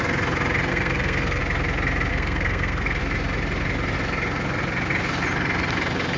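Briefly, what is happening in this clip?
Mitsubishi Kuda MPV engine idling steadily.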